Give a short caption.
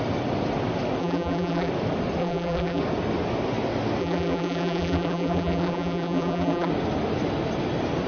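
Steady, unbroken background din of a busy exhibition hall, with a faint low hum.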